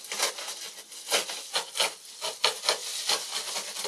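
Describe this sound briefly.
Foil-faced bubble insulation crinkling and rustling as it is handled, pressed and smoothed onto the wall panels, with many irregular crackles and light taps.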